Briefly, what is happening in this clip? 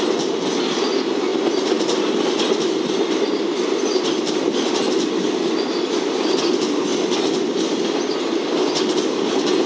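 A freight train's loaded container flatcars rolling past at steady speed: continuous wheel-on-rail noise with scattered clicks from the wheels passing over the track.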